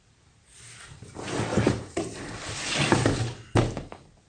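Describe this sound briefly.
A bedding set in a clear vinyl zippered bag rustling against cardboard as it is pulled out of a large box.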